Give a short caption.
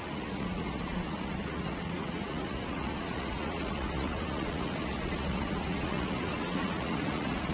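Two-lane sandwich biscuit machine running: a steady, even mechanical noise with a constant low hum.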